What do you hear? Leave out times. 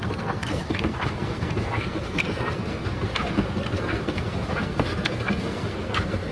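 Wind rumbling on the microphone out on a small rowing or pedal boat on a lake, with scattered light ticks throughout.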